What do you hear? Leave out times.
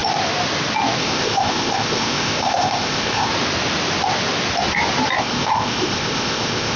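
Computer mouse clicking.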